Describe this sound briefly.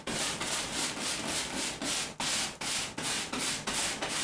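Wide bristle paintbrush scrubbing paint onto a stretched canvas: a dry, rough rubbing in quick back-and-forth strokes.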